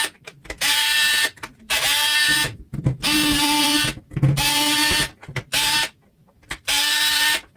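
Small cordless electric screwdriver whirring in short runs of under a second, about seven times, as its security bit backs out the tamper-resistant screws of a hot glue gun's plastic housing.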